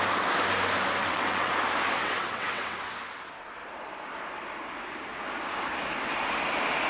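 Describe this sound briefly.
High-speed Shinkansen train, a 700 series, passing at speed.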